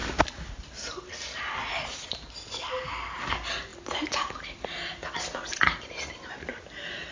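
A woman whispering faintly close to the microphone, with a couple of small clicks.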